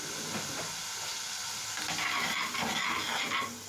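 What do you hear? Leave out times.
Prawn heads and a whole garlic clove frying in oil in a non-stick frying pan, sizzling steadily.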